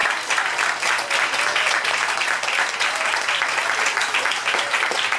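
Crowd of wedding guests applauding: dense, steady clapping from many hands.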